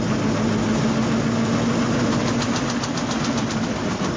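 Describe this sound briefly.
An 11x12 steam logging donkey engine running under steam, with a loud mix of chuffing and steam hiss over a mechanical rumble.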